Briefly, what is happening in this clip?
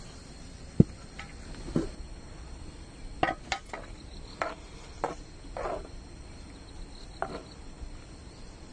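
Steady high-pitched insect chorus.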